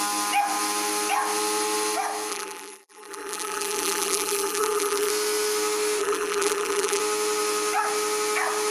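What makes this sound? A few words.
dog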